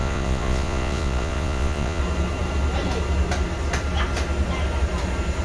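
Steady low rumble of a moving bus heard from inside, with a few sharp clicks around the middle.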